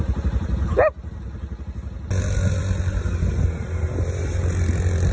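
A small dog barks once, about a second in, over a low rumble. After an abrupt change, four-wheeler engines run steadily.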